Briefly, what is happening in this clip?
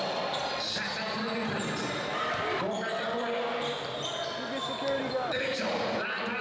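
Basketball bouncing on a gym floor during play, under a steady hubbub of voices from players and spectators, echoing in a large hall.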